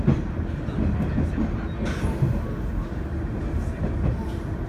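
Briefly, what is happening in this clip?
JR East KiHa 110 series diesel railcar heard from inside the passenger cabin: a steady low rumble of engine and wheels on rail, with a few scattered sharp clicks.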